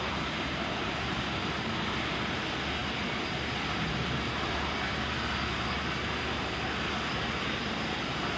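A steady, even rushing noise that does not change and has no distinct knocks or calls in it.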